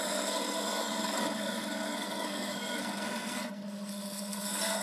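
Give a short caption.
Wood lathe running with a steady motor hum while a tool rubs and scrapes against the spinning pencil blank. The scraping breaks off briefly several times as the tool is lifted, and the hum carries on.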